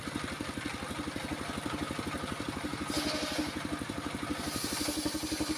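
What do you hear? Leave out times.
A 28 hp diesel engine running steadily with an even thumping beat, driving a mobile sawmill's circular saw.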